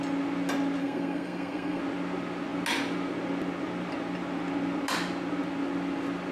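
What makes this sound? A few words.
metal clanks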